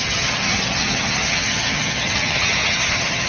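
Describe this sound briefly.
Heavy rain pouring steadily onto a wet street, parked cars and roadside hedges and trees: a continuous even hiss.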